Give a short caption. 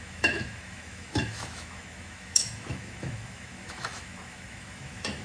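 Eggs being set one by one into a large glass jar.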